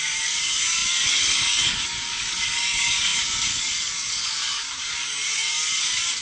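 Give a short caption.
Racing kart engine heard onboard, its pitch repeatedly climbing as the kart accelerates and dropping back as it lifts for corners, under a strong hiss of wind over the microphone.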